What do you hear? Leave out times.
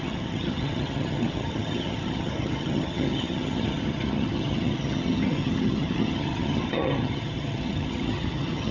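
Indian Railways express coaches rolling slowly through an automatic coach-washing plant: a steady rumble of wheels on rail.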